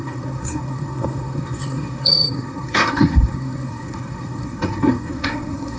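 Metal knocks and clanks as gloved hands reach into a wood stove's firebox and handle its door and a foil turkey pan. The loudest cluster of knocks comes about two and a half seconds in, with a few more near the end, over a steady low hum and a brief high squeak about one and a half seconds in.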